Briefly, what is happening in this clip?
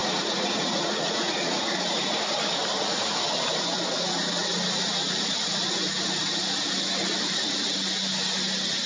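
Steady high-pitched drone of forest insects, unchanging throughout.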